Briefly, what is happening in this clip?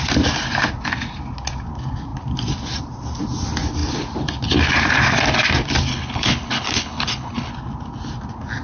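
Sheets of origami paper being handled and folded by hand: irregular bursts of rustling and crisp creasing with sharp little taps, separated by quiet gaps.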